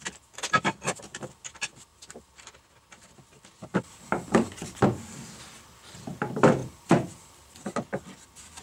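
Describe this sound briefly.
Wooden folding-chair parts being handled and fitted together on a wooden workbench: irregular clacks and knocks of wood on wood, with some rubbing and sliding between them.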